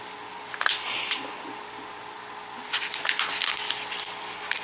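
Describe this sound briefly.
A small crinkly plastic snack pouch of fried edamame being torn open by hand.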